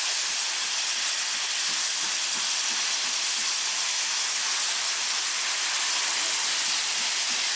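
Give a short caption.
LMS Black 5 steam locomotive 45305, a two-cylinder 4-6-0, departing with a loud, steady hiss of steam.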